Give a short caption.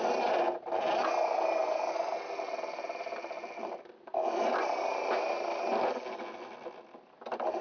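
Wolvol toy recycling truck's friction motor whirring with a gear whine in about four runs as the truck is pushed, each fading as the flywheel spins down.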